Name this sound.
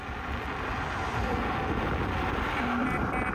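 wind noise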